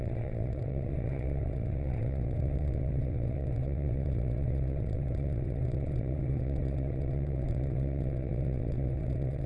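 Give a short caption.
Car driving at a steady pace, heard from inside the cabin: a constant low engine drone with road and tyre noise.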